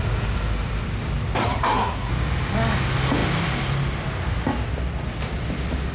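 A spoon knocking against a metal mixing bowl a few times while a fish-paste mixture is stirred, the loudest clink about one and a half seconds in, over a steady low rumble.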